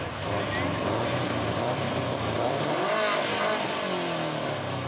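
Subaru Legacy's engine revved for its exhaust note, the revs climbing about three seconds in and then falling back, over crowd chatter.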